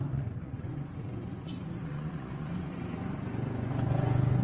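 An engine running steadily with a low hum, growing louder about three and a half seconds in.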